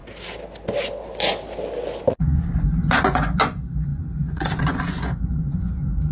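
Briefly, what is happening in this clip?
A hoof knife paring a horse's hoof in short, irregular scrapes.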